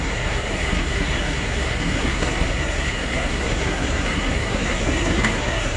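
Flatbed tow truck's winch and engine running steadily while the winch cable slowly lets a pickup down the tilted bed, a steady whine over a low, even rumble.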